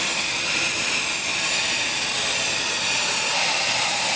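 Steady hiss and high whine of a jet aircraft's turbine.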